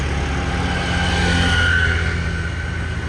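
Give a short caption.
A motor vehicle's engine moving off.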